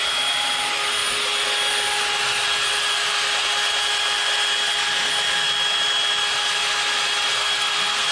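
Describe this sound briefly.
Cordless drill spinning a wire wheel against a thermostat housing, scouring the old gasket surface clean.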